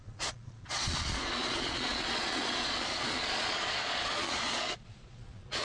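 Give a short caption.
Lawn power equipment running steadily at high speed with a loud, even whooshing motor noise.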